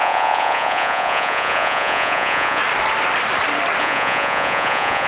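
A large crowd applauding steadily, with a few voices calling out in it near the start.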